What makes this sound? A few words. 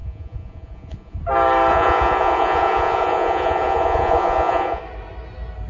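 train horn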